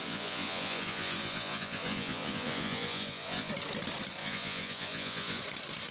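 Engine of a 1913 Rex 896cc veteran motorcycle running at low speed as it moves off, a rapid, even beat of exhaust pulses.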